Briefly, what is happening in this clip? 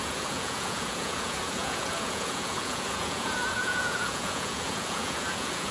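Steady rush of stream water pouring over small rock cascades.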